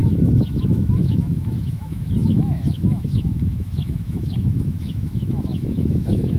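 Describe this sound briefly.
Low, gusting rumble of wind on the microphone.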